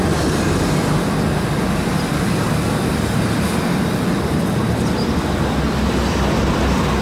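Steady low rumble and hiss of outdoor background noise, with a faint low hum underneath and no distinct events.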